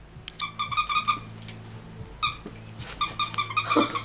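Squeaky plush dog toy being squeezed in quick runs of high squeaks, several a second, in three short bursts.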